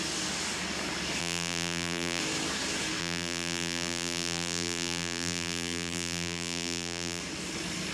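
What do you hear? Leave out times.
Cessna 208B Grand Caravan's Pratt & Whitney PT6A turboprop running steadily on the ground.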